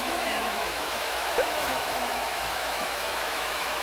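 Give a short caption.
Hair dryer running steadily, a loud, even blowing noise.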